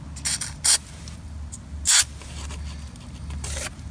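Aerosol can of white lithium grease sprayed in three short hissing bursts onto a van's sliding-door latch mechanism, the middle burst the loudest.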